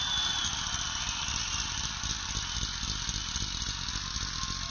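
Large crowd applauding and cheering, with a short piercing whistle at the start.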